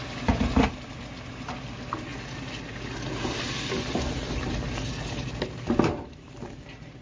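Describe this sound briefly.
Boiled eggs in spiced masala sizzling in a pan as a spatula stirs them, with a few knocks of the spatula against the pan.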